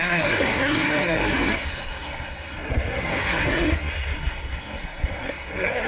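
Dirt bike engine heard from the rider's GoPro, revving up and falling back in several surges as the throttle is opened and closed. There is a sharp knock about two and a half seconds in.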